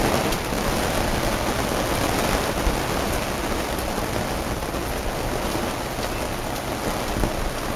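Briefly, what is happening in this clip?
Heavy rain falling steadily.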